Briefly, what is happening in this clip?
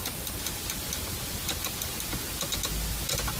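BMW iDrive rotary controller clicking as it is worked: a run of faint, evenly spaced clicks.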